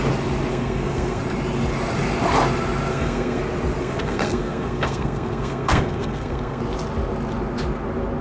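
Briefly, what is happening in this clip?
Large transport truck's engine running steadily at low speed, a deep even hum.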